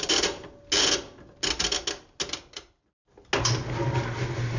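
Quick clusters of sharp mechanical clacks and rattles for about three seconds, then a brief silence, then a steady low hum that starts suddenly.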